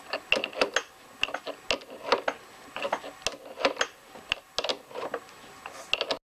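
Threading die turned by hand with an adjustable wrench to cut a 5/16 thread on a lathe: irregular sharp metallic clicks and clinks, a few a second, as the wrench is worked. The sound cuts off suddenly near the end.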